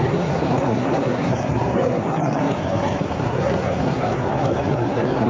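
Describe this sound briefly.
Many motorcycle engines running together, a steady mass of engine noise with no single machine standing out.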